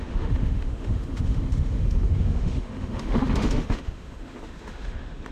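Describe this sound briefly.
Mountain bike being ridden along a dirt trail: steady tyre rumble and wind on the ride camera's microphone.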